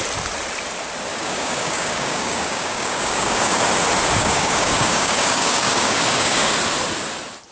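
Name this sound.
stream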